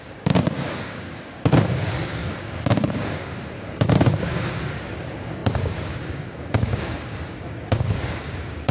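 Aerial firework shells bursting in a steady sequence, a sharp bang about once a second, each followed by a fading echo.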